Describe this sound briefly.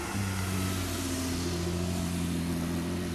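Porsche sports car engines running at low revs as the cars drive slowly past one after another.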